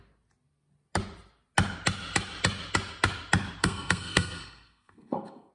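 A mallet striking a metal rivet-setting tool, setting a copper rivet through thick veg-tanned leather. One blow at the start and another just over a second in, then a run of about ten quick blows, roughly three a second, each with a short ring, and a few softer knocks near the end.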